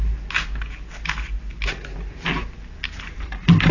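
Small clicks and rustles from a hot glue gun and a strip of glitter craft foam being handled while glue is laid on. There are about half a dozen scattered ticks, then a brief louder sound near the end.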